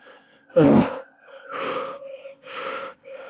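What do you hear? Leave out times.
A man breathing hard from lifting exertion.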